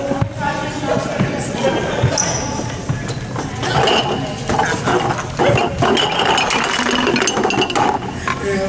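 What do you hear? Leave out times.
Scattered voices echoing in a gymnasium.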